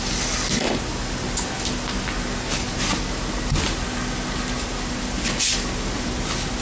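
A few soft rustles and clicks from a tiny electric micro rock crawler, the Yokomo nanoQLO, working its way off a mesh bag of short plastic straw pieces, with one sharp low knock a little past the middle as it comes down onto the wooden floor.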